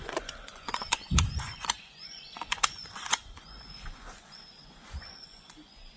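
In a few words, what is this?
bird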